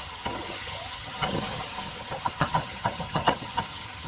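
Ground pork, onion and garlic sizzling in hot oil in a frying pan. From about one and a half seconds in, a wooden spatula knocks and scrapes against the pan in a string of short clicks as the meat is broken up and stirred.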